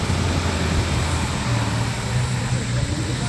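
Toyota Hilux competition truck's engine running hard under load as it climbs a steep dirt hill, its pitch stepping up about halfway through.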